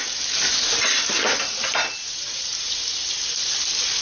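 Butter sizzling steadily in a stainless steel skillet over the browned pan drippings. A wooden spoon scrapes the browned bits off the pan bottom in three quick strokes in the first two seconds.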